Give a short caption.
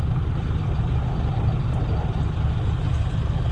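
Steady low rumble of a car running, engine and road noise heard from inside the cabin.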